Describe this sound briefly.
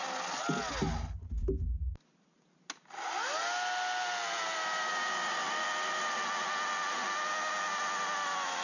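Oregon CS300 cordless electric chainsaw cutting hardwood logs in three runs with short pauses, its motor whine dropping and wavering in pitch as the chain bites into the wood.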